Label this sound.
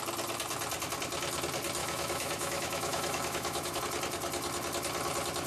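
steam engine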